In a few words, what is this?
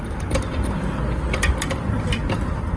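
gas lantern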